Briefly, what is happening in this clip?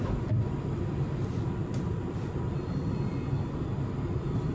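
Steady low hum and running noise inside a Linimo 100-series maglev train car.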